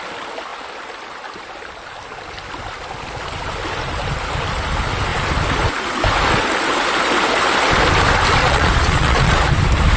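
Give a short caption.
Water pouring over rock waterfalls into a pool.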